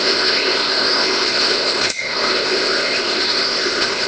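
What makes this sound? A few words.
electric discharge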